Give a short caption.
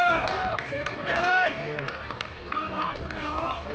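Many voices of spectators and players yelling and cheering over each other, with scattered claps, as two runs score on a base hit in a youth baseball game.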